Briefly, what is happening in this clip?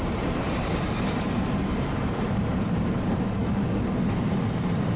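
Tosaden streetcar running along its track: a steady low rumble of wheels and motor.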